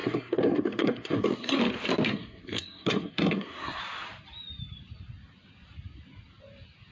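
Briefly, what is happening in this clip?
Clear plastic food containers and lids clattering and clicking as they are handled and stacked.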